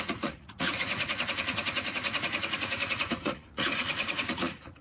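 Small engine of a fuel-economy car running with a fast, even firing beat. It drops out briefly twice and cuts off near the end.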